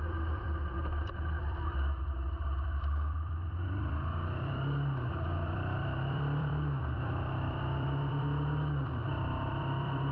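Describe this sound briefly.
Kawasaki Vulcan S parallel-twin engine heard from on the bike.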